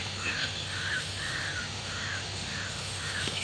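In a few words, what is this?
bird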